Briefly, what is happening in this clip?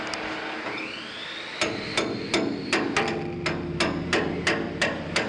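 Hammer blows on steel, driving out the remaining half of a broken roll-out bucket cylinder pin.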